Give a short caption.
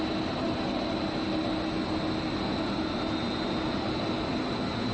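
PVC foam board extrusion line running: a steady mechanical hum and whir from its electric motors, screw feeder and extruder, with a thin steady high whine over it.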